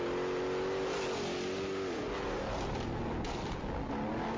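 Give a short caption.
Jaguar F-Type R's supercharged 5.0-litre V8 and sports exhaust, driven hard through the gears.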